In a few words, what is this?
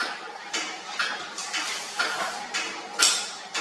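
needle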